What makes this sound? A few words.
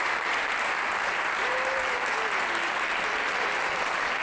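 audience applause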